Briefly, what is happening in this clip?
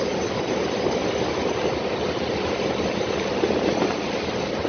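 Small boat's engine running steadily while under way, with water rushing past the hull.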